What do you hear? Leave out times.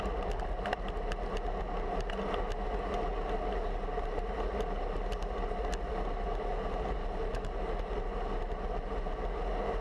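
Steady wind rush and road rumble from a road bike rolling at speed, carried through a handlebar-mounted camera, with scattered small knocks as the tyres hit cracks and bumps in the asphalt.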